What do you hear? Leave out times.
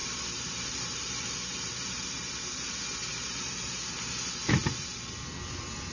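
An electric power tool running in short, cut-together stretches.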